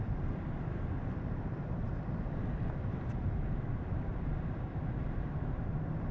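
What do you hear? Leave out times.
Steady engine and tyre noise from inside a moving car, low and even.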